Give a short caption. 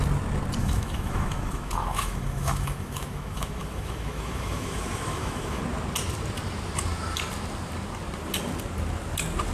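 Corn on the cob being bitten and chewed: scattered crisp clicks and crunches as the kernels come off the cob, over a steady low hum.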